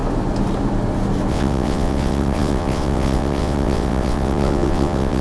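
Motorcycle bar-end weight being screwed into the handlebar end by hand: faint rubbing with light ticks as the fingers turn it, over a steady low hum.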